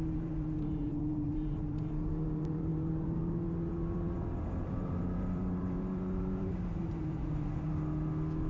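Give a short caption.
10th-gen Honda Civic running on E85, heard from inside the cabin: the engine pulls hard.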